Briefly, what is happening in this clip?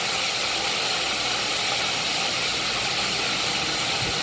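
Breaded chicken wings pan-frying in oil in a cast-iron skillet: a steady sizzle.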